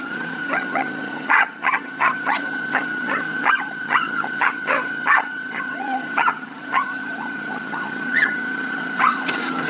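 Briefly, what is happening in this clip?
Boykin Spaniel giving many short, excited yips and barks in quick succession, over the steady hum of a running pressure washer.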